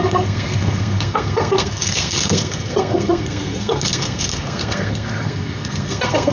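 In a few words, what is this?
chicken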